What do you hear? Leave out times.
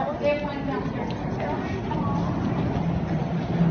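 Fujitec escalator running: a steady low hum and rumble from the moving steps and drive, with a few sharp clicks.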